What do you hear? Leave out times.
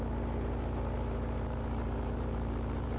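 Engine running steadily under load.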